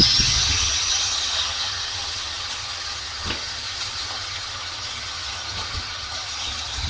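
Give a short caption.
Royal Venton New Coronet low-level toilet cistern refilling through its ball valve: a steady hiss of incoming water.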